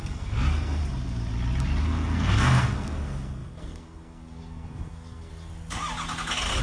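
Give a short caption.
Pickup truck engines running in the open.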